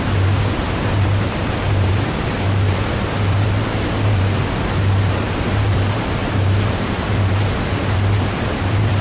Sound effects > Objects / House appliances
Ceiling fan in silent room
Sound of my ceiling fan
Air-conditioner, Fan